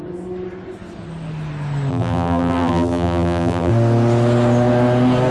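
GT race car engines at race pace. One engine's note falls away about a second in, then a louder one dips in pitch and climbs steadily as a car approaches and passes close, the sound growing loud from about two seconds in.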